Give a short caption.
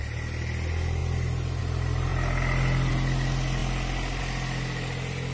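Gravity-feed paint spray gun spraying, a steady loud hiss of compressed air and paint mist over a steady low motor hum.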